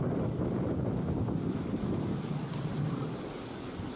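Wind buffeting the microphone: a loud, steady, gusty low rumble that eases slightly near the end.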